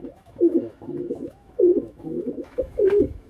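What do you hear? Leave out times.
Domestic pigeons cooing in three bouts.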